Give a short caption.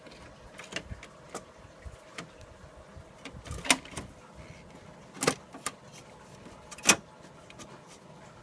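Perforated sheet-metal cover panel of a computer chassis being handled and fitted back into place by hand: scattered metallic clicks and knocks, a few of them sharp and loud.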